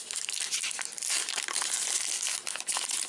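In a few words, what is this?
card wrapper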